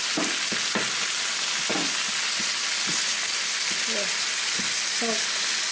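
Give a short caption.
Ground beef and garlic sizzling in hot oil in a frying pan, a steady hiss, with a utensil knocking and scraping against the pan now and then as it is stirred.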